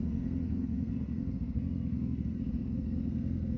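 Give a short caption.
BMW HP4's inline-four engine with a full exhaust, running steadily with the revs easing up and down.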